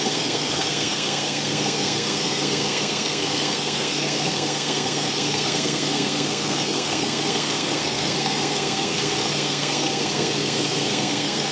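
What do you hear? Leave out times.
PET bottle crusher (plastic granulator) running steadily, grinding green PET bottles into flakes: a constant, even machine noise with a steady low hum.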